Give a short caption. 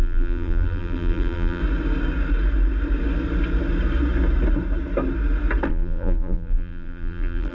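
Off-road 4x4's engine running at low speed as it crawls over a rocky track, the pitch shifting with the throttle.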